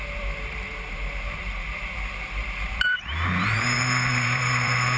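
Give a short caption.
An RC model airplane's motor and propeller, heard from a camera on the plane.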